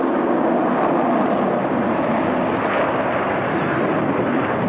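Loud, steady rushing jet noise from a Sukhoi Su-27 fighter's twin turbofan engines as it manoeuvres in a flying display.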